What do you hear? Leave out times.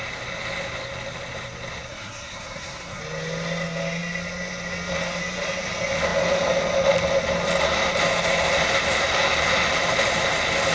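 Snowmobile engine running under way, with a steady engine drone and wind rush.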